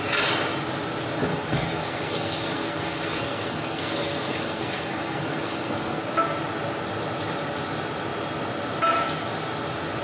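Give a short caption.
Washing up in a stainless steel sink: a ceramic bowl, utensils and a pan clattering and clinking against the steel over tap water running steadily.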